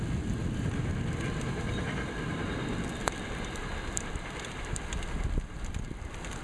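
Storm wind buffeting the microphone: a steady, uneven low rumble, with a single sharp click about three seconds in.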